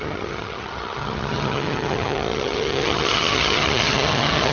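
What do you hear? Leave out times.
Airplane engines running at high power.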